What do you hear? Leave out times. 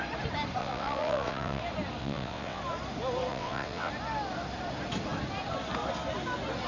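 Background chatter of many people talking at once, no single voice standing out, over a steady low rumble of wind on the microphone.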